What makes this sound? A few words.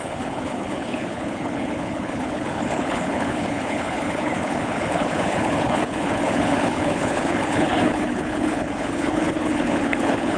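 diesel locomotive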